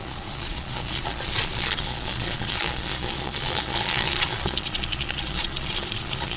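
Pet gerbil scrabbling and scratching at close range: light scattered clicks and rustles over a low steady hum, with one sharp click about two and a half seconds in and a knock near the end.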